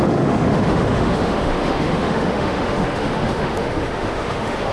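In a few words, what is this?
water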